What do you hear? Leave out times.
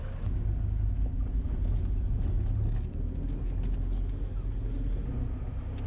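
Land Rover Series 1 driving off-road over a rutted track: a steady low engine rumble with scattered sharp knocks.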